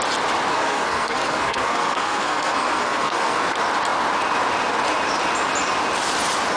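Scattered sharp clicks and ticks of a plastic bait spod being handled and filled with bait by hand, over a steady hiss.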